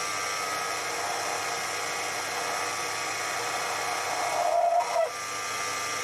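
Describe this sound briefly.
Proxxon PD 250/E mini lathe running with a steady motor whine while machining a silver-steel blank.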